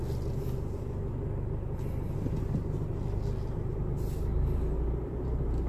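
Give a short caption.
Car running and pulling away, heard from inside the cabin: a steady low engine and road rumble.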